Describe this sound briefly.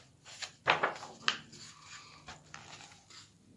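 Handling noise.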